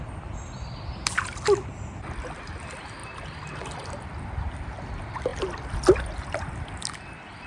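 Shallow river water trickling and lapping around a wading angler, with a few short splashes about one and a half seconds in and again past the middle.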